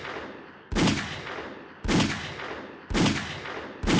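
Five gunshots from a North American Arms Black Widow mini-revolver with a 2-inch barrel, in .22 Magnum (.22 WMR), about a second apart, each sharp crack trailing off in an echo.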